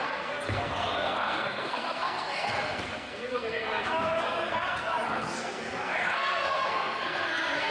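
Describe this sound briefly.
Balls bouncing on the hard floor of a large sports hall, mixed with many players' overlapping shouts and calls as they play.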